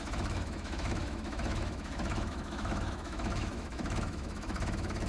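Tractor diesel engine running loud and steady as the tractor drives along, heard close to its exhaust stack.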